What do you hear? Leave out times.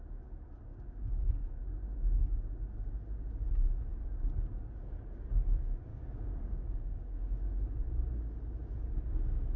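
Steady low rumble of a car driving, heard from inside the cabin on a wet road.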